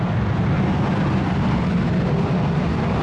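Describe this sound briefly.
JASDF F-15J fighter jets taking off and climbing with afterburners lit.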